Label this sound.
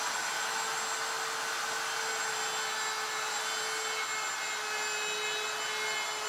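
router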